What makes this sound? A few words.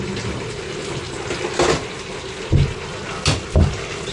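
cookware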